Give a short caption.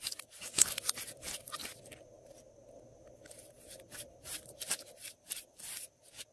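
Plastic piping bags of glossy slime being handled and squeezed: crackling, clicky plastic-and-slime sounds in several bursts.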